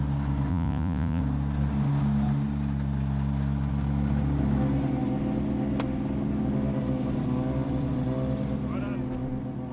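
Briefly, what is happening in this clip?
Rally car engine heard onboard, its note rising and falling repeatedly with throttle and gear changes.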